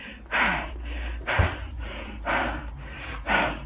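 A person breathing hard, about one short breath a second, with a faint low rumble underneath and a short knock about one and a half seconds in.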